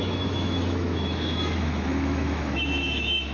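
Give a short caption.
Busy city road traffic.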